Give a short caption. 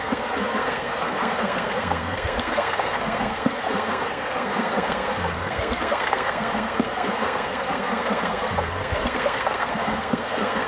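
Steady rushing of flowing water.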